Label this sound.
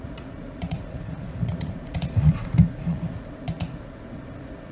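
computer mouse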